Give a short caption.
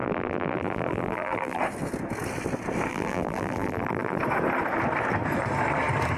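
Mountain bike riding over a rough trail.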